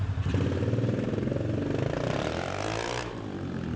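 Modified semi-automatic mini dirt bike (pit bike) engine running loud as it is ridden, revving up through the middle and then easing off.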